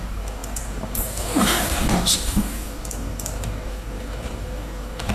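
Scattered clicks and taps of a computer keyboard and mouse over a low steady hum, with a short voice sound about one and a half seconds in.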